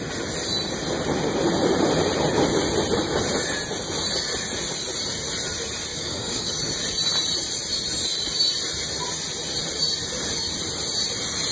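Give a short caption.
Manifest freight train's tank cars and covered hoppers rolling past.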